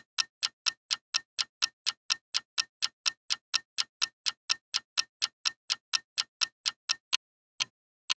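Clock ticking quickly, about four sharp ticks a second, slowing to about two a second near the end.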